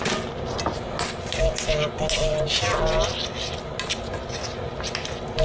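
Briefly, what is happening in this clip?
Gloved hands mixing cubed chicken with yogurt and spices in a ceramic bowl: wet squelching and plastic-glove rustling, with scattered sharp knocks against the bowl.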